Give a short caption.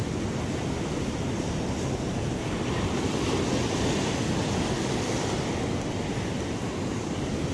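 Ocean surf breaking and washing over a rocky shore in a steady rush, with wind rumbling on the microphone.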